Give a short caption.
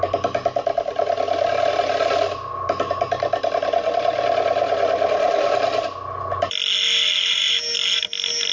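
A Powermatic wood lathe is running while a spindle roughing gouge cuts the spinning barn-beam blank, making a rapid fluttering cutting noise over a steady hum.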